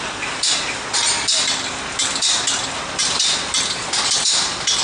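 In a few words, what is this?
construction hammering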